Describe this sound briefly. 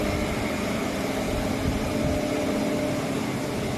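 Menzi Muck walking excavator running steadily, its engine rumble carrying a steady whine.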